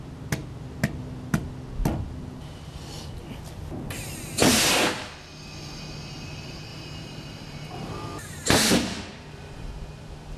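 Big homemade pneumatic air cannon firing twice, about four seconds apart, each shot a loud blast of released air lasting about half a second; the first launches a potato at about 232 mph. A few sharp ticks come in the first two seconds, before the shots.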